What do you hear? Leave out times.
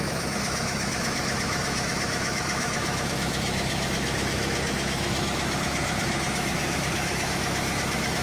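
Tractor-driven chaff cutter running while straw is fed into it: a steady engine drone mixed with the noise of the flywheel cutter and blower chopping and throwing straw.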